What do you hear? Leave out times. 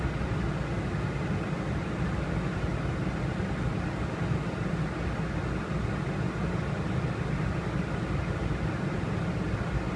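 Steady cabin noise of a Boeing 747-400 in cruise: an even, low rumble of airflow and engines, with a few faint steady tones above it.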